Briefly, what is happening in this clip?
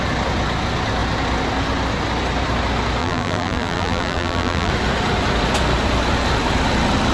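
Diesel engine of a MAN TGX 26.480 tractor unit, a 12.4-litre straight-six, idling steadily at an even level.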